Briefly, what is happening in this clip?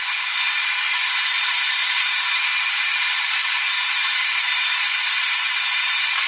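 A steady high-pitched whine and hiss, like a small machine running, with a few faint sharp metal clicks as the parts of a hand plane are fitted together.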